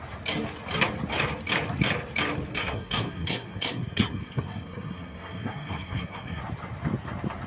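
A heavy diesel engine running steadily at low revs. Over it, a run of sharp, evenly spaced clicks, about four a second, starts about half a second in and stops about halfway through.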